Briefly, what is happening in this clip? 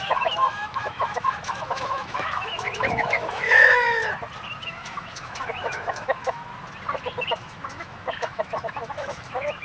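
A flock of Black Australorp chickens clucking and calling throughout.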